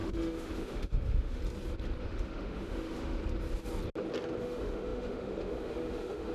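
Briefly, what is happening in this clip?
Steady hum of idling emergency-vehicle engines, with indistinct voices.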